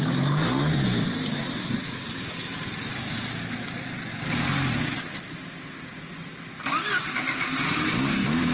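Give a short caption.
Jeep Wrangler YJ engine revving in several short bursts that rise and fall.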